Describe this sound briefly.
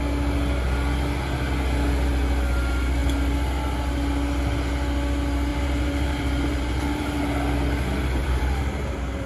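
Caterpillar tracked hydraulic excavator's diesel engine running steadily under load as it digs a bucket of dirt and swings it to a dump truck, a held tone over the low drone breaking off and coming back.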